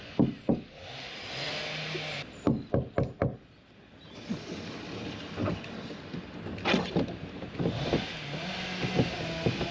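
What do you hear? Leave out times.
Sharp knocks.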